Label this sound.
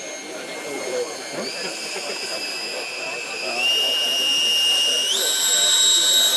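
ducted fan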